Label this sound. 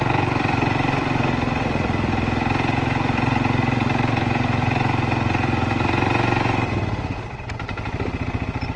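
ATV engine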